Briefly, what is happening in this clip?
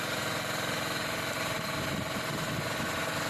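A small engine running steadily, with an even, unchanging note.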